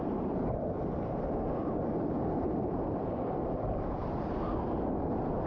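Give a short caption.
Water rushing and sloshing around a GoPro at the surface, mixed with wind buffeting its microphone: a steady, loud, low wash.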